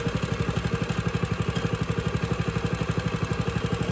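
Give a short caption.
Small four-stroke engine of a homemade belt-drive longtail mud motor running steadily with a rapid pulsing beat.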